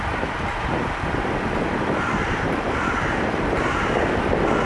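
Class 143 Pacer and Class 150 diesel multiple units moving slowly past: underfloor diesel engines running steadily with the rumble of the wheels on the rails.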